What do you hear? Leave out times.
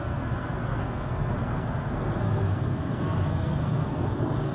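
Diesel engine of a Metro-North GE Genesis P32AC-DM locomotive running with a steady low rumble.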